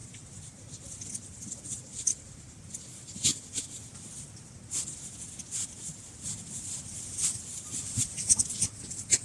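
Irregular light crackles and rustles in the dry needles and twigs of the forest floor, over a faint low rumble.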